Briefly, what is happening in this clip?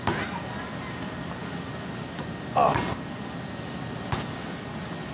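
Basketball dribbled on an outdoor hard court.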